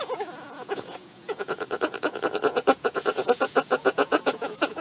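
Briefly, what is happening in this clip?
A dog eating dry kibble from a steel bowl over a steady low hum.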